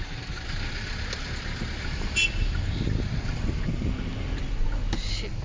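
Car-cabin noise from a car driving slowly over a rough dirt track: a steady low rumble of tyres and suspension, with a brief clatter about halfway through.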